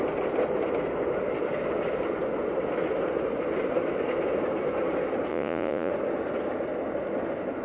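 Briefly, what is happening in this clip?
Romanian 060-DA (LDE2100) diesel-electric locomotive running steadily as it approaches.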